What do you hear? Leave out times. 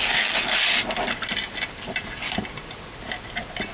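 Handling noise of a small metal toy chain and plastic figure parts.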